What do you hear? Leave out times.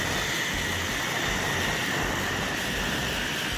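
Zip-line trolley running fast along a steel cable: a steady high whine that sinks slowly in pitch, over a rush of wind.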